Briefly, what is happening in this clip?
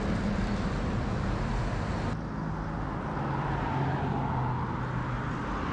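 Highway traffic with container semi-trucks and other vehicles passing, a steady mix of engine and tyre noise.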